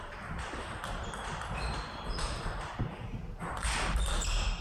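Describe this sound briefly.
Table tennis ball clicking off rackets and the table: a few scattered taps.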